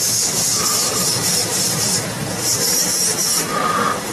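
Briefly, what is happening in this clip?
Hands rubbing and blending soft dry pastel into thin drawing paper.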